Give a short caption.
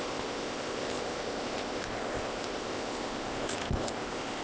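Steady rush of stream water flowing over rocks.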